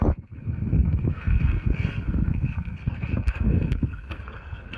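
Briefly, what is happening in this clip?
Wind buffeting the phone's microphone on choppy open water.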